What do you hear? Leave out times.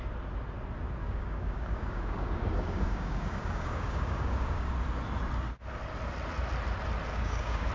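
Outdoor street ambience recorded while walking: passing road traffic over a steady low rumble.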